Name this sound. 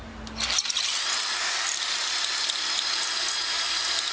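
electric drill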